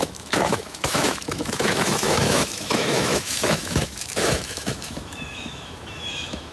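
Footsteps crunching through crusty spring snow, about two steps a second, stopping about four and a half seconds in. A few faint high chirps follow near the end.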